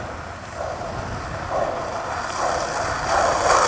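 Skateboard wheels rolling on rough asphalt, a steady rolling noise that grows louder as the board comes closer, with low wind rumble on the microphone.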